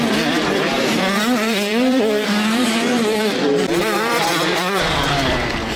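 Motocross dirt bike engines running hard, their pitch rising and falling with the throttle. A deeper rumble joins about four and a half seconds in.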